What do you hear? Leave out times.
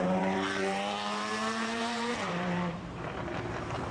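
Sports car engines revving hard as the cars accelerate past in traffic: three runs of steeply climbing engine pitch.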